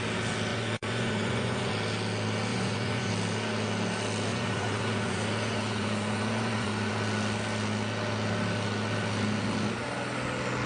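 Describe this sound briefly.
Farm tractor's diesel engine running hard at a steady, high pitch as it pulls a weight sled in a tractor pull.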